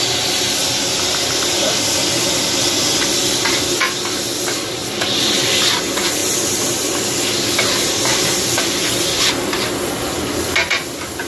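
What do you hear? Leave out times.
Chopped boiled chicken sizzling on a hot tawa griddle, with steam hissing off the surface. A metal spatula scrapes and clacks against the griddle now and then.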